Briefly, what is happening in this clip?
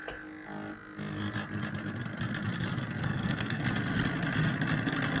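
Model train running past close by.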